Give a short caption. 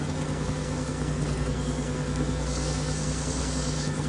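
Inshore fishing boat's engine running steadily, a constant low drone with a steady hum. Hiss comes and goes over it.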